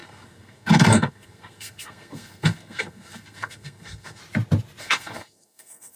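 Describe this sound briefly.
Clunks and knocks of a cast-iron wood-burning stove being handled during cleaning.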